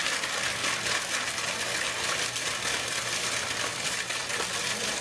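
KitchenAid food processor starting suddenly and running steadily, its blade chopping pieces of toasted bread and a garlic clove into breadcrumbs, with the pieces rattling against the bowl.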